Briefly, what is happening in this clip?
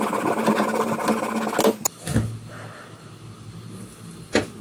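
Small hacksaw sawing back and forth through a small part clamped in a bench vise.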